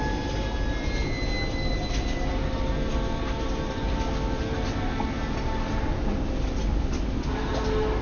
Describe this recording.
Sunday afternoon in Spring, under a group of trees at he banks of river Spree, gentle waves, sounds of the cement factory opposite, pedestrians, people on boats, (Sony PCM D50, DPA 4060)